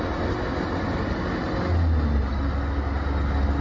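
Kubota DC105X rice combine harvester running while it cuts and threshes, a steady diesel engine drone under the clatter of the threshing works, with a brief surge about one and a half seconds in.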